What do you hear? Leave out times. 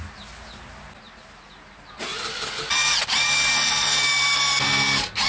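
Power tools working wood in several separate bursts.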